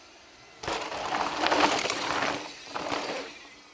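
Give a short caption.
Downhill mountain bike's knobbly tyres rolling and skidding on a dirt flow trail, coming in loud rushes as the rider passes.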